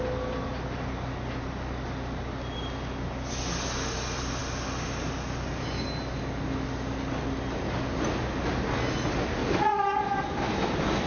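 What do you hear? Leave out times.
Steady low hum.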